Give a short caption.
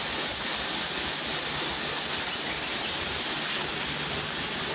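Insects droning steadily in a high, even buzz.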